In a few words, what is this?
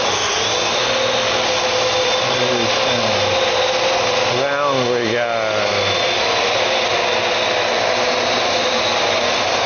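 quadcopter drone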